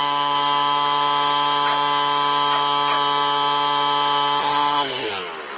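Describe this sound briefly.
Gas-powered handheld leaf blower running steadily, its carburetor freshly adjusted and the engine running again.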